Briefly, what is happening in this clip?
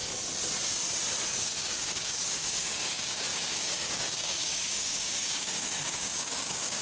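Shay geared steam locomotive working along the track.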